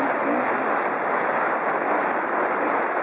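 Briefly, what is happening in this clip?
2011 Kawasaki KX450F motocross bike's single-cylinder four-stroke engine running steadily under load while riding, heard close up from a helmet camera with wind rush.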